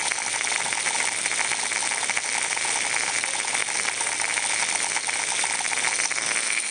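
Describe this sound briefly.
Hexbug Bobble Bots, small vibration-motor toy robots, buzzing and rattling as they jitter across a hard floor.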